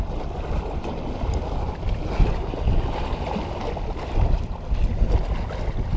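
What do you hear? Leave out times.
Wind buffeting the microphone, low and gusty, over the wash of choppy seawater.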